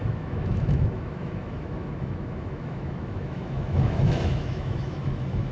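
Car driving, heard from inside the cabin: a steady low road and engine rumble, with a brief louder swell about three and a half seconds in.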